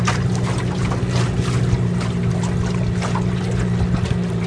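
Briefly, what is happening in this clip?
Boat motor running steadily at low speed, a continuous hum with water splashing and lapping at the hull.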